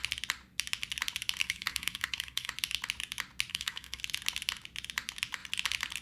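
Fast continuous typing on a Cat:( custom mechanical keyboard, an O-ring-mounted board with H1 switches and GMK keycaps: a dense run of keystroke clacks, with a brief pause just under half a second in.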